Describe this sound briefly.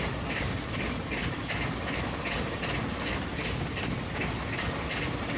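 A small fishing boat's engine running at a slow, steady beat.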